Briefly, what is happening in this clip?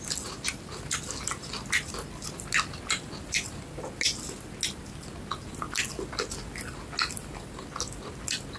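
Close-miked chewing of rice and fish curry eaten by hand.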